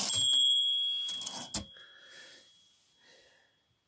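Olympia SM9 manual typewriter: a short clattering slide of the carriage, then the typewriter's bell gives one clear ding that rings on and fades over about two seconds. A single sharp click follows near the end of the ringing.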